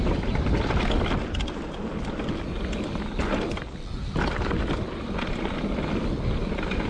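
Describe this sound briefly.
Mountain bike rolling fast down a dirt trail: wind buffeting the microphone over the rumble of the tyres on dirt, with scattered clicks and rattles from the bike.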